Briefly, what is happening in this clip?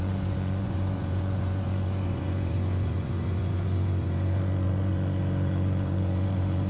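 Honda Supra 125 motorcycle engine, a single-cylinder four-stroke, driving the boat at high revs in fourth gear with a steady, unchanging note, over the rush of water along the hull.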